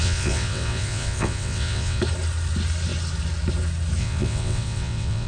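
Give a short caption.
Chopped tomatoes, onion and green onion sautéing in hot oil in a nonstick pan, sizzling as a wooden spatula stirs them and scrapes and taps against the pan.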